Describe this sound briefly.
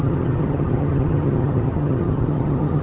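Cabin noise of an Airbus A320-family jet airliner in flight: the steady, deep rumble of the jet engines and the air rushing past the fuselage, with a faint steady hum.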